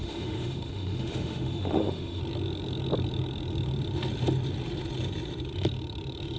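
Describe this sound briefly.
Bicycle rolling downhill on a paved road, picked up by a camera mounted on the bike: a steady hum of the ride, broken by scattered sharp knocks and rattles.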